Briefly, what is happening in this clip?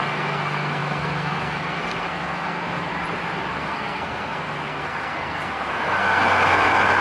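DB Class 218 diesel-hydraulic locomotive's V12 diesel running under load as it hauls double-deck coaches away, the engine and the rolling of the coach wheels fading steadily.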